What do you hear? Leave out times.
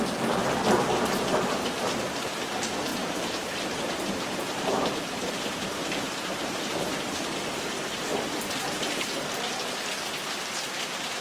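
Steady rain falling on trees and leaves, an even hiss with small drop ticks.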